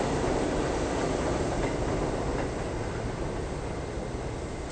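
New York City subway train running past the platform: a loud, steady rumble and rattle of the cars on the track, with a faint thin high whine over it.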